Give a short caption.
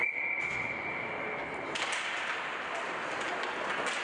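Ice rink game noise: skates and sticks on the ice with crowd chatter in a large arena.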